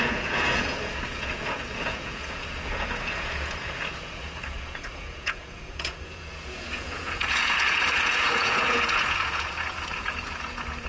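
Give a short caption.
CAT 320E excavator working a stone stockpile: four bursts of stone crunching and rattling as the bucket scoops and drops rock.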